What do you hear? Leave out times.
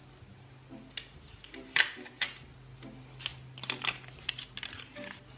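Thin paper packaging being peeled and handled on a small plastic power adapter.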